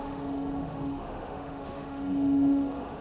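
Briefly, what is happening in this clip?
Steady background hum of a large indoor shopping mall, echoing off hard floors, with faint distant voices and occasional light ticks.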